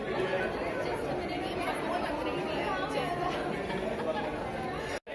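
Crowd chatter: many overlapping voices talking at once, cut off briefly about five seconds in before the babble resumes.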